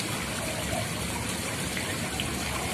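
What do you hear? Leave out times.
Koi pond water trickling and splashing steadily as the fish churn the surface.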